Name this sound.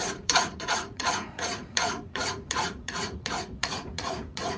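file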